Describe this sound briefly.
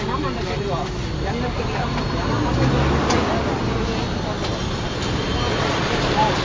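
Street traffic passing on a busy road.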